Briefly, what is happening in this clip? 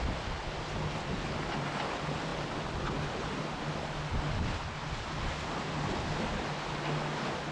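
Water rushing and splashing along the hull of a Fareast 28R sailing yacht running fast under spinnaker, mixed with wind buffeting the microphone.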